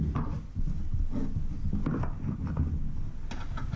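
Clicks and scrapes of a small Allen key working a bolt on a steel roof-rack bracket, over low knocking and rubbing from hands handling the bracket on the car's roof panel. There are several sharp clicks, one a little after the start and the rest in the second half.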